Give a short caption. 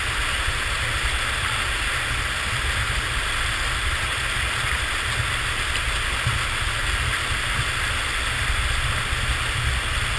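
The Virgin River rushing over rocks in a slot canyon: a steady wash of water noise over a low rumble.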